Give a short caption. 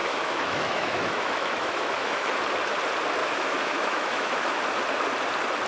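Shallow mountain river running over rocks, a steady rushing flow.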